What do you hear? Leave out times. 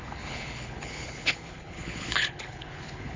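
Clicks and knocks of a Ford Flex's driver door being opened and someone climbing into the leather seat.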